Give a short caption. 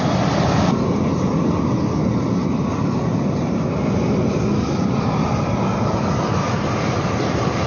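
Two propane Tiger Torch burners firing into a large steel pipe to heat an anvil for hardening: a steady rush of burning gas.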